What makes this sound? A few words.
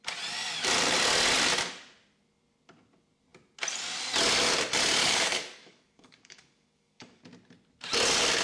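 power tool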